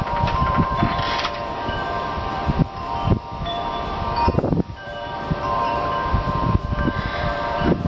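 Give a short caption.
Wind chimes ringing, several overlapping tones hanging on and fading at different moments, with gusts of wind buffeting the microphone.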